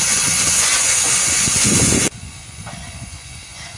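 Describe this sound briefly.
Loud steady hiss of steam venting from a standing steam locomotive.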